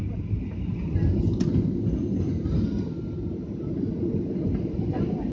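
Steady low rumble inside the cabin of a Ryanair Boeing 737 rolling along the ground: jet engine noise mixed with the wheels running on the tarmac.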